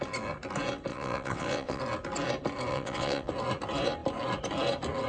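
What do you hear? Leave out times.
Electric crockmeter running: a steady motor hum under a fast, continuous rasping as its cloth-covered rubbing finger scrapes back and forth over the printed T-shirt fabric in a colour-fastness-to-rubbing test.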